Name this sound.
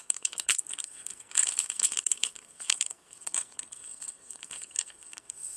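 plastic bag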